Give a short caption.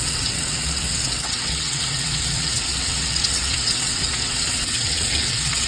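Food sizzling in hot oil.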